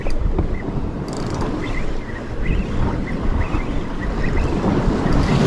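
Wind buffeting the microphone over sea surf washing against rocks, with a wave breaking on the rocks near the end.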